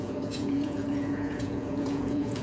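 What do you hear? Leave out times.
Close-miked eating sounds: chewing of rice and fish curry eaten by hand, with irregular wet smacks, clicks and squishes of mouth and fingers. Under them runs a steady low hum.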